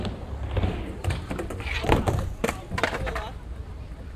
Norway, Oslo, skatebord, skatepark, binaural